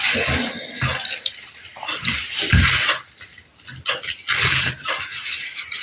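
Handling noise from a small die-cast model car being pushed about on a glossy paper sheet: irregular scraping and rustling, with one loud knock about two and a half seconds in.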